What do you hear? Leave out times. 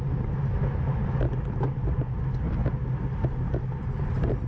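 Steady wind and road rumble from a bicycle moving at race speed, with scattered short clicks and rattles throughout.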